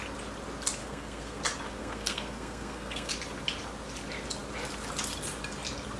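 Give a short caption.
Metal chopsticks clicking irregularly against plates and bowls, with chewing, as several people pick at cabbage pancake and side dishes.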